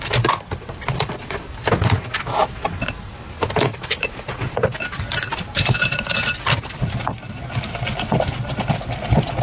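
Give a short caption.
Batter being mixed in a glass mixing bowl with chopsticks and a wire whisk: many quick clicks and taps of the utensils against the glass.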